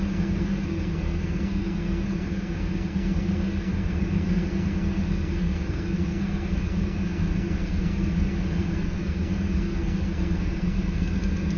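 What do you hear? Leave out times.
Steady cockpit noise of an Airbus A319-115 taxiing: a constant hum with a low rumble from the idling CFM56 engines, cabin fans and the rolling gear.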